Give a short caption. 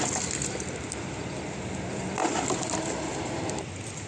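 Axe chopping a dry log.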